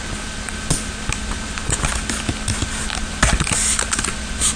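Typing on a computer keyboard: irregular keystroke clicks, with a quick run of keys about three and a half seconds in, over a faint steady hum.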